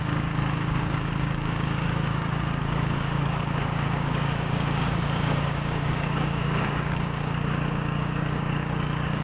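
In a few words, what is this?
tricycle engine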